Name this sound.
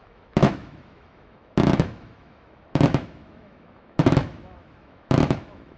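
fireworks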